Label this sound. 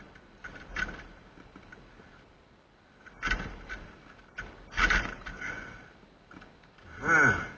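breathing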